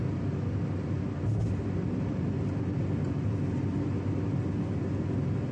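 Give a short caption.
Steady road and engine noise of a car cruising on a highway, heard from inside the cabin.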